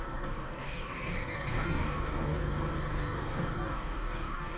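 Rental go-kart's small engine running at low revs, with a brief high-pitched squeal about half a second in.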